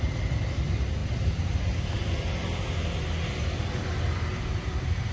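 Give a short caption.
Steady low rumble throughout, with a faint thin high tone running behind it.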